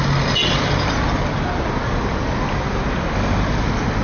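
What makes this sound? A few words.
road traffic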